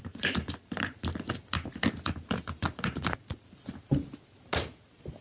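Red plastic spoon stirring a thick flour, oil and dish-soap slime in a small glass bowl: quick, irregular clicks and scrapes of the spoon against the glass and through the sticky mixture, with one sharper click near the end before it stops about four and a half seconds in.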